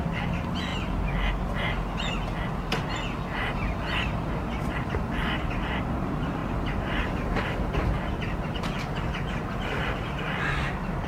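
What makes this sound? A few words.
crow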